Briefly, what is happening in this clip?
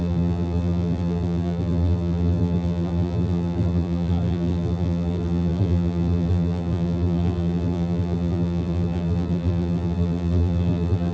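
Steady roar of a Boeing 787-9 airliner's cabin on final approach, heard from inside the cabin.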